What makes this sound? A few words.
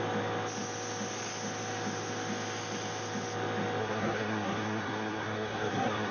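spray gun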